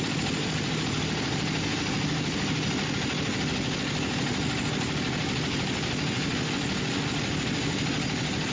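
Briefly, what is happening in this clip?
42-inch sawmill bandsaw running steadily as its blade rips lengthwise through a teak log.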